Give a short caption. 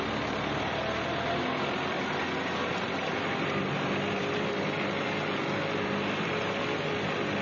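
Diesel engine of a Sonalika 750 tractor fitted with an aftermarket turbocharger, running hard under load in gear against the hand brake.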